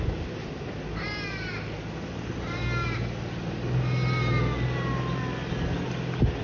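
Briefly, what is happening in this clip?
Toyota LandCruiser 80 series engine labouring slowly through deep ruts.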